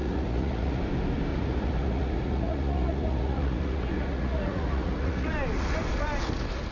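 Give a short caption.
Loud, steady drone of a jump plane's engine and propeller in the cabin, mixed with wind rushing through the open door.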